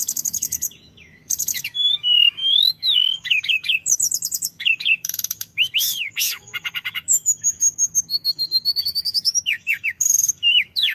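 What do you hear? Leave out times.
Male hill blue flycatcher (tledekan gunung) singing long, continuous runs of varied clear whistles, fast trills and quick up-and-down sweeps, broken only by brief pauses.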